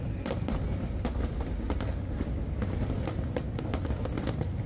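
Aerial fireworks shells bursting in a rapid run of sharp bangs and crackles, a dozen or more in five seconds, over a steady low rumble.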